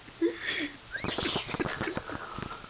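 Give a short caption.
Rustling and rapid clattering knocks of the camera being handled and moved about.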